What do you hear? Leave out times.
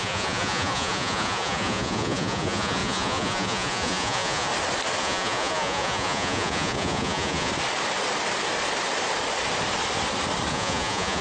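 Surf breaking on a beach: a steady rush of waves.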